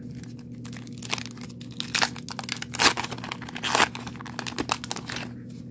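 The wax-paper wrapper of a 1990 Donruss baseball card pack being torn open and crinkled by hand, in a run of short crackling rips. The loudest rips come about three and four seconds in.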